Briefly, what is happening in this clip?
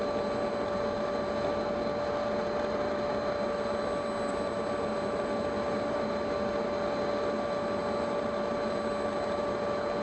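Model jet turbine in an RC jet running steadily at one speed on the ground, a constant rushing whine with a steady high tone and no spool-up or spool-down.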